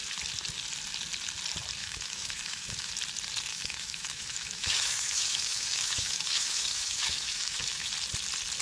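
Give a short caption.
Tofu pieces sizzling in hot oil in a cast iron skillet as they pan-fry until the surface crisps.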